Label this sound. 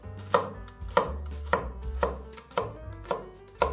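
cleaver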